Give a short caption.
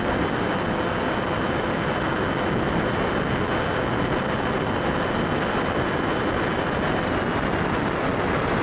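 Steady rush of wind over an onboard microphone mixed with the electric ducted fan of a Freewing 70 mm F-35 RC jet in flight. A faint high whine steps down in pitch a few times.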